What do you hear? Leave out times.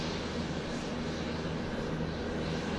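Steady drone of an Airbus A320 airliner, a low, even hum with a hiss over it.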